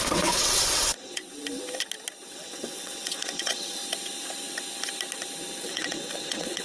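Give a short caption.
Tap water running steadily.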